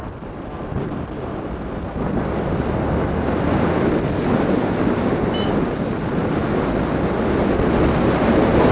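Wind rushing over the microphone of a camera riding on a moving motorcycle, with the bike's engine and road noise underneath. It grows louder about two seconds in. There is a single short tick about five seconds in.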